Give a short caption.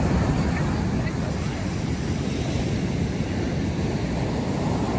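Heavy ocean surf breaking and washing up the beach: a continuous rush of waves that swells louder a couple of times, with wind buffeting the microphone.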